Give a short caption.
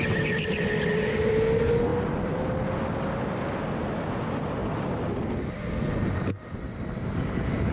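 Go-kart engine running hard, its pitch dipping and climbing again as the kart brakes into corners and accelerates out.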